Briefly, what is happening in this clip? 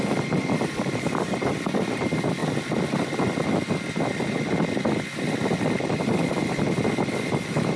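Wood lathe running steadily with a high motor whine, while sandpaper held by hand against the spinning redwood turning gives a rough rushing friction noise that swells and fades.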